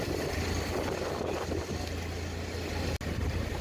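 Fishing boat's inboard engine running steadily with a low drone, briefly cutting out about three seconds in at an edit.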